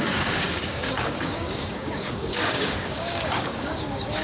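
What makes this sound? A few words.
birds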